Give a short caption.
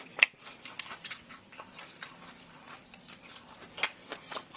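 Close-miked crunching and chewing of crisp deep-fried breaded pork cutlet (donkatsu): many sharp, irregular crunches as the fried crust is bitten and chewed.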